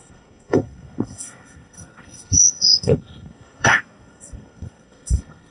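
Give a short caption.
A small bird chirping.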